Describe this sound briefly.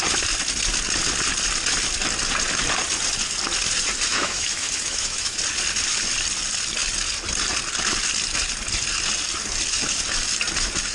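Mountain bike descending a dirt forest trail: tyres rolling and crunching over soil and roots under a steady rushing noise.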